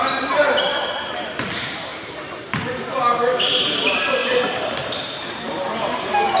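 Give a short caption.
Basketball game sounds in a gym: a ball bouncing on the hardwood floor, with indistinct shouts from players, echoing in a large hall.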